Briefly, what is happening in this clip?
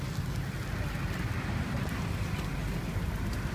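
Steady street traffic rumble.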